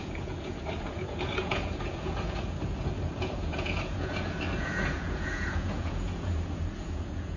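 Steady low background hum, with a few faint clicks and short higher-pitched sounds over it, the clearest about five seconds in.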